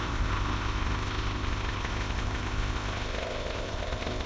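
Crane truck's engine running steadily while it hoists and lowers a heavy tree onto a truck, a constant low hum with no change in speed.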